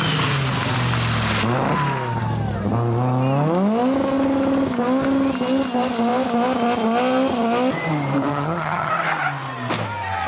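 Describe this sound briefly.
Rally car engines at full throttle, one car after another, each note climbing as it revs and dropping sharply at gear changes and braking.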